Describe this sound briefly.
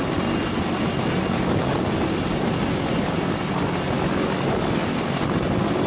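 Sikorsky CH-53E Super Stallion heavy-lift helicopter hovering low overhead: steady, loud rush of rotor wash and turbine engines, with a thin high turbine whine on top.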